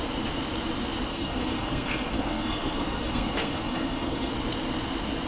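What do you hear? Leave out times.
A steady low rushing hum, with a thin high steady tone above it.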